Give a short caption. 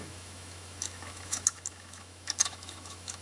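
Light plastic clicks and taps of a LEGO minifigure and bricks being handled as the figure is fitted into a small LEGO helicopter.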